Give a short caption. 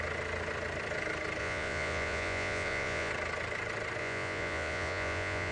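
John Deere 310D backhoe's four-cylinder diesel engine idling steadily.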